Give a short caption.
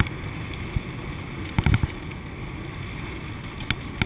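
Riding noise of a bicycle on a gravel path, as picked up by a GoPro HD Hero2 inside its waterproof housing: a steady, muffled rumble broken by many irregular sharp knocks as things bang around on the rough surface.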